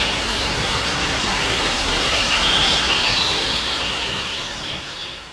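Outdoor ambience: steady background noise with birds singing faintly now and then, fading out to silence near the end.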